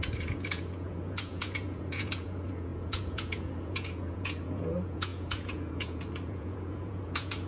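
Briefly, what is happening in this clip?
Ratcheting torque wrench clicking in short, irregular runs as the crankshaft main cap bolts of an LS7 block are torqued in another pass, over a steady low hum.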